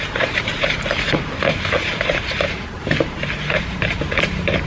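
Hand whisk stirring brownie batter in a mixing bowl: irregular light clicks and scrapes of the wires against the bowl's side as melted chocolate is stirred into the flour. A faint low hum comes in about halfway through.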